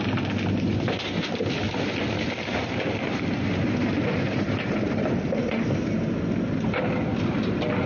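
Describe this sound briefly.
JCB 3DX backhoe loader's four-cylinder diesel engine running steadily under load as the hydraulic backhoe arm works, with a few brief knocks.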